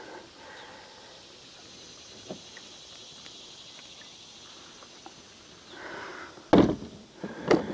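Handling noises in a kayak: a faint steady hiss, then one sharp, loud knock about two-thirds of the way in, a smaller knock just after, and some rustling.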